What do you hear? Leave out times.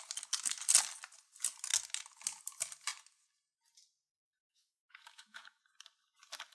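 Plastic packaging of small toys crinkling and tearing as it is unwrapped, in several bursts with short silences between, and a few sharp clicks.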